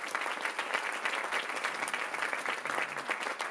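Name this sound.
applause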